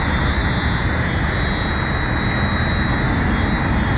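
Steady, unbroken mechanical rush with a faint high whine from the tower crane's hydraulic climbing unit running while the top section is jacked up. The noise holds level throughout.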